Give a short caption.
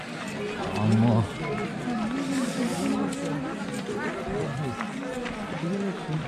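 Several men's voices overlapping without a break, a group talking or chanting together while on the move.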